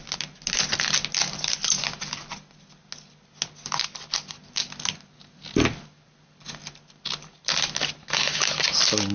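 Foil trading-card booster pack crinkling as it is handled and torn open, in bursts of rustling with sharp clicks. There is a single dull knock just before six seconds in, and a low voice near the end.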